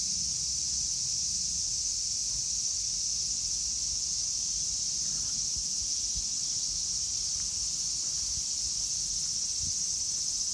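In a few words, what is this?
insects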